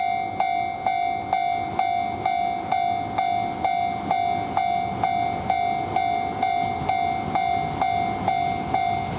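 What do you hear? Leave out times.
Level crossing warning bell ringing in a steady, even rhythm.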